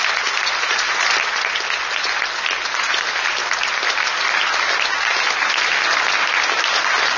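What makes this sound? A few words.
audience applause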